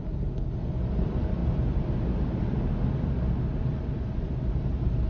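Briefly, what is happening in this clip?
Mark VII automatic car wash working over the car, heard from inside the cabin: a steady low rumble of water spray on the body and the wash machinery, with a faint steady hum.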